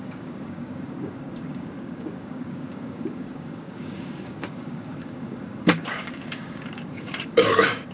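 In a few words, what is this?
human throat sounds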